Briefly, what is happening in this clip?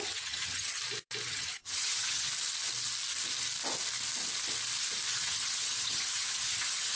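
Beef pot roast sizzling in hot oil in an electric skillet as it browns.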